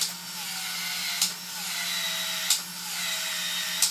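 Cordless PEX expansion tool cycling in the end of 3/4-inch PEX pipe: a steady motor whir that sags in pitch through each stroke, with a sharp click about every 1.3 seconds, four times, as the head expands the pipe and resets for the next stroke.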